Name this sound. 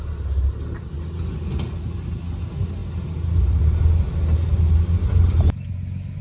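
truck engine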